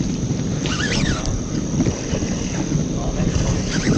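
Wind rumbling on the microphone, with a faint steady high-pitched whine through it and a short call about a second in.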